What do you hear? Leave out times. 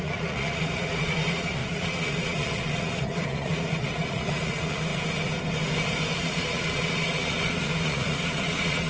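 A ride-on scale locomotive pushing a wedge snow plow through icy snow: a steady engine hum under scraping and rattling from the plow and cars on iced rails.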